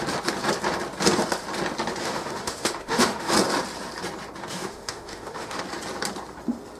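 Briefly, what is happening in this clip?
Plastic gallon zip-top bag of breadcrumbs crinkling and rustling while breaded pork chops are lifted out with tongs, with light clicks of the tongs against the plate. The handling comes in bursts.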